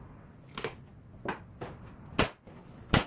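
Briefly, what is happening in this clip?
Pneumatic nail gun firing into wood.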